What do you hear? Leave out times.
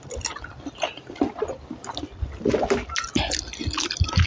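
Close-up eating sounds from several people eating spicy Buldak instant ramen noodles: wet chewing and slurping, with many small scattered clicks and smacks.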